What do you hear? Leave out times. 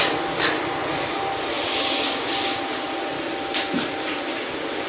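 Steady rushing hiss of water circulated by a small aquarium pump, with a few sharp clicks scattered through.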